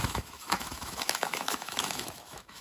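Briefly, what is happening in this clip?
Coin packaging crinkling and rustling as it is unwrapped by hand, with many irregular sharp crackles.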